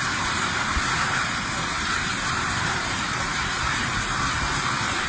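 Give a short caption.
Steady rush and splash of water in a koi pond, running without a break.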